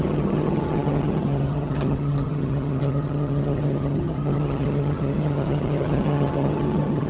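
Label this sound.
tractor engine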